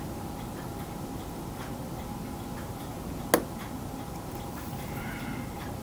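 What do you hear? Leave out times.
Steady low room hum with a few sharp, irregular clicks, two of them louder than the rest: small hobby tools touching the brass photo-etch fret as a knife blade is brought to the part.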